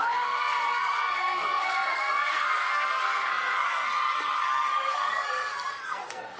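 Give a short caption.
A class of children cheering and shouting together.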